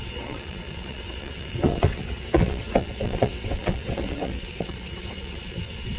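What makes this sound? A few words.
dishwashing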